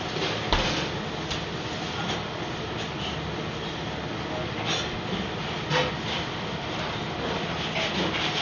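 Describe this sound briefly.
Steady mechanical hum of commercial kitchen machinery and ventilation.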